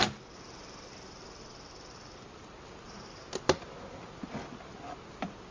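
Honeybees buzzing around an opened hive: a steady high buzz in two stretches, broken by a few sharp clicks and knocks as the wooden hive boxes and frames are handled.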